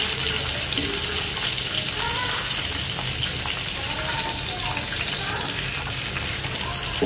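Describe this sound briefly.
Pieces of pomfret frying in hot oil in a pan, a steady sizzle.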